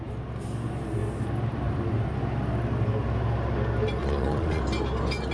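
DEW 2000 water well drilling rig running steadily with a low, even machine hum. Light metallic clinks and rattles come in over the last couple of seconds.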